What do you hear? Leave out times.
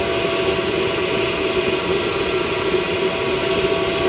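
Small waste-oil stove made from a fire extinguisher, burning steadily with a rushing burner noise under air forced in through a blower pipe, with a faint tone that wavers slowly in pitch. The flame is burning blue, the sign of complete combustion.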